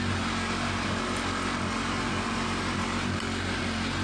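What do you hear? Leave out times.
A machine running with a steady low hum.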